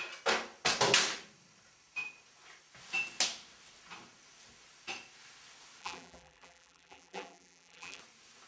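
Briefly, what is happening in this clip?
Irregular clatter of small hard items in a bathroom cabinet: clicks and knocks of bottles and toiletries being handled, with short bright pings among them.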